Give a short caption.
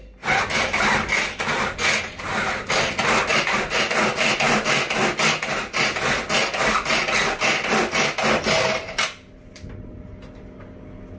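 Pull-cord mini chopper whirring and rattling as its cord is yanked again and again, spinning the blades through garlic in the small plastic bowl.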